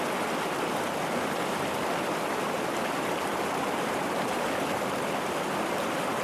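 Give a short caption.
Shallow creek rushing steadily over a gravel and stone bed.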